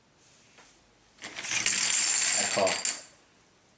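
Poker chips clattering as a stack is pushed over and spills across a tabletop: a burst of dense clicking lasting under two seconds.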